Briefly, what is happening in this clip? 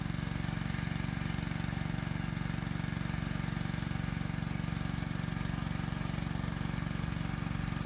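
A small engine running steadily, a constant unchanging drone.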